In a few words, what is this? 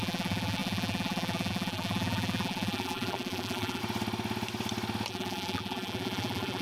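motorcycle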